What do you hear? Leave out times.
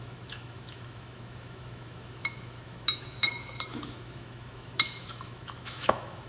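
A metal spoon clinking and scraping against a ceramic bowl in about a dozen sharp, scattered clicks, with eating sounds between them.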